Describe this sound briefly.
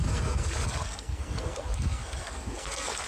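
Shallow river water running and trickling over stones, with gusts of wind buffeting the microphone.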